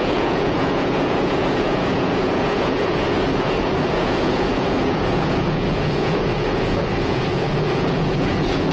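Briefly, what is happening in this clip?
Steady running noise inside a Hamburg S-Bahn class 471 electric multiple unit under way.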